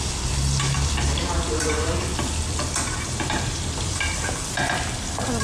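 Salmon fillet sizzling as it fries in melted butter in a pan, with a metal spoon clinking and scraping against the pan now and then as the butter is spooned over the fish.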